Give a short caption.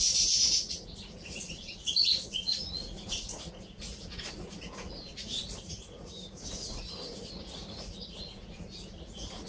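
A feeding flock of European goldfinches twittering, in several loud spells of dense high chatter with quieter single chirps between them, and some wing flutter as birds come and go.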